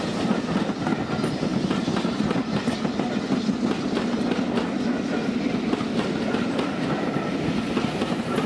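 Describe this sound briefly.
BR Standard Class 4 tank steam locomotive approaching and passing with its train.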